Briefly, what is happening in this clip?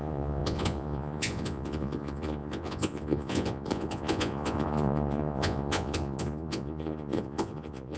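Hand socket ratchet clicking in short, irregular runs as bolts under the rear of a car are run in snug before torquing, over a steady low hiss.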